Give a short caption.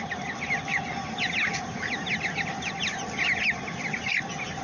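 A flock of about three-week-old broiler chickens peeping and chirping, many short high calls overlapping without a break, over a steady hum.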